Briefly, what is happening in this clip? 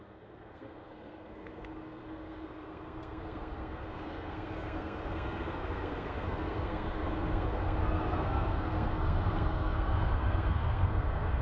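Jet airliner passing.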